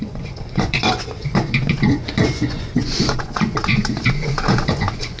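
Hard plastic parts of a Dyson soft roller cleaner head clicking and knocking against each other as they are handled and fitted together by hand: a run of irregular light taps and rattles.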